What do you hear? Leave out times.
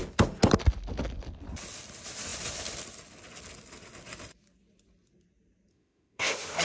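Kitchen sounds of cheesecake ingredients being poured into a bowl and handled.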